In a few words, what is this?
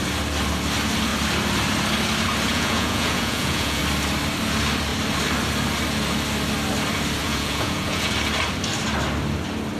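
wood chipper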